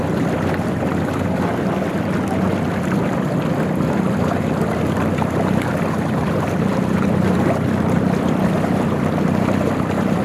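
Floodwater gushing through a breach in a small rice-field dike: a steady churning rush of water, with a low steady hum underneath.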